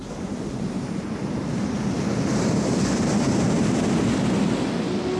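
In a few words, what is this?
ocean waves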